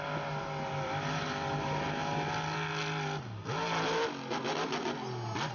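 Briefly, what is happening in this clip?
Monster truck engine revving hard as the truck spins in the sand.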